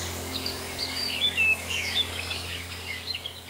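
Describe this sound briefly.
Background soundtrack of birds chirping over a low steady drone.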